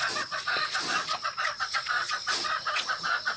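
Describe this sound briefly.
Pig chewing and tearing at a pile of fresh grass, a run of irregular crunching clicks.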